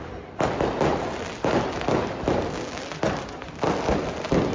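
Firecrackers bursting in a rapid, irregular series of sharp bangs, about a dozen of them, starting under half a second in after a brief lull.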